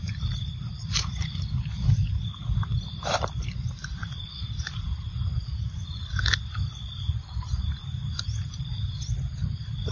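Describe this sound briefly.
Forest ambience: an insect chirping in short, evenly repeated high pulses over a steady low wind rumble. Scattered sharp clicks and crunches fit a macaque chewing food close by.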